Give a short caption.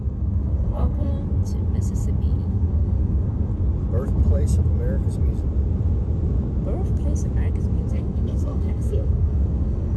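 Road and wind rumble of a car at highway speed, heard from inside the car.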